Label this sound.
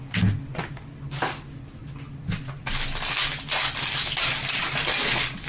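card pack wrapper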